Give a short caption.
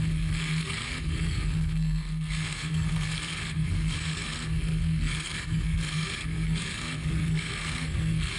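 Demolition-derby pickup's engine, heard from inside the cab, revving hard and continuously, its pitch rising and falling again and again as the stuck truck spins its wheels in a smoky burnout.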